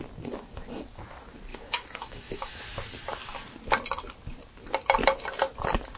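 Iced coffee sipped through a straw, close to the microphone, with ice cubes clinking in the glass as it is lifted; short mouth clicks and swallows between sips.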